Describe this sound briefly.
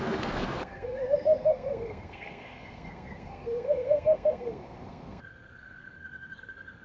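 A string of different bird sounds cut together.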